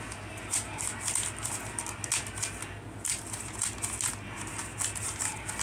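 Plastic 3x3 Rubik's cube being turned quickly by hand, its layers clicking in an irregular run of short sharp clacks, a few each second, as a move sequence is repeated to make a pattern.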